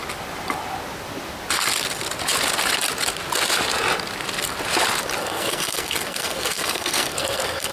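Dry leaves and twigs rustling and crackling as they are handled and broken up by hand, with sharp snaps, starting about one and a half seconds in.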